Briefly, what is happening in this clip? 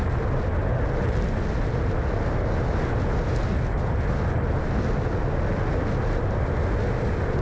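Loud, steady wind roar buffeting the handlebar-mounted camera's microphone as a road bike descends at about 40 mph.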